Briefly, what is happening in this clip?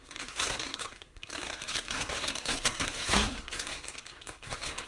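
Clear plastic bags holding plastic model-kit sprues crinkling and rustling in irregular bursts as they are handled.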